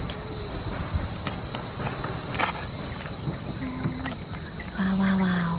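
Steady high-pitched chirring of insects, with a few faint cracks as cooked mantis shrimp shells are pulled apart by hand. A brief low voice-like hum about four and a half seconds in is the loudest sound.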